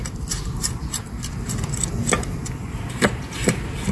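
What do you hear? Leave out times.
A steel kitchen knife scraping the scales off a whole fish on a wooden chopping block: repeated rasping strokes with sharp clicks as the scales come away.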